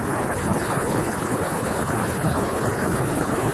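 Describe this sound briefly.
White-water river rapids rushing steadily over boulders, a continuous even roar of water.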